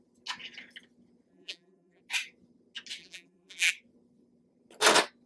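Scattered short clicks and rustles of fingers handling a small homemade eyeshadow palette, with a stronger one near the end, over a faint steady hum.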